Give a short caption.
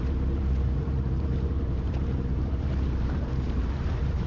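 Jet ski engine running steadily under way, with wind buffeting the microphone.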